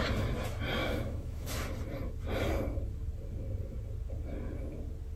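A few faint, sighing breaths in the first three seconds, then near quiet.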